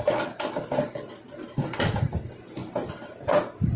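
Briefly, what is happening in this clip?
Toaster's sheet-metal body and plastic end housing being handled and fitted back together: irregular clicks, knocks and scrapes.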